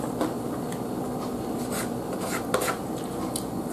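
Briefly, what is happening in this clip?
Metal fork scraping and clicking on a plate as food is cut and picked up: a few short clicks.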